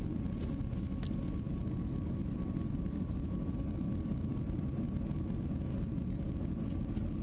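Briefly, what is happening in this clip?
Steady loud rumble of an airliner's jet engines and rushing air heard from inside the cabin as the plane climbs after takeoff.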